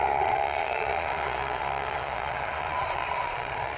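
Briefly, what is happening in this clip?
Airbus A330's jet engines running with a steady whine as the airliner rolls along the runway.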